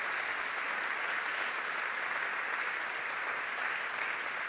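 Steady, sustained applause from a large audience giving a standing ovation.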